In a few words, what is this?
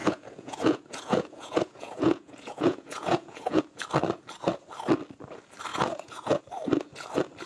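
ice eating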